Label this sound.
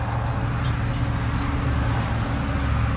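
hum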